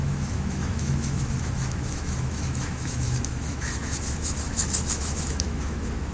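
Kitchen knife sawing through a nori-wrapped sushi roll on a wooden cutting board: faint, quick scratchy strokes as the blade cuts the seaweed, densest about four and a half seconds in.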